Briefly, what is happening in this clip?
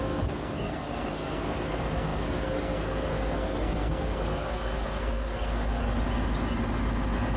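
Goodman CKL36 3-ton central air conditioner condenser unit running steadily, its compressor and condenser fan giving a constant hum and rush, the sign that the unit has kicked on and is working.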